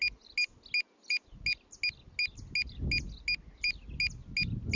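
DJI RC-N1 remote controller beeping rapidly and steadily, about four short high beeps a second, the sign that it is in linking (pairing) mode with the DJI Mini 3 Pro. A low rumble comes in under the beeps from about three seconds in.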